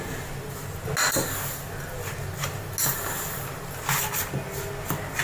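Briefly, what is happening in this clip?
A steel spoon scraping and clinking against a stainless steel bowl as powdered sugar is stirred into crumbly mawa. The clinks are irregular.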